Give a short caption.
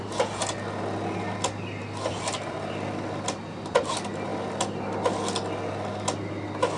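Rotary-dial desk telephone being dialled: the finger wheel is turned to the stop and whirs back on its spring, digit after digit, with many sharp clicks from the dial and the handset. A steady low hum runs underneath.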